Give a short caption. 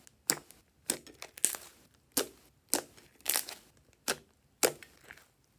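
Thick slime being kneaded, stretched and folded by hand in a glass dish.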